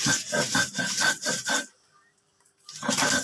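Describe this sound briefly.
Stone roller grinding coriander leaves, garlic and green chillies on a flat grinding stone (shil-nora).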